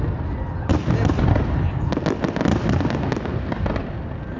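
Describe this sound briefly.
Fireworks display.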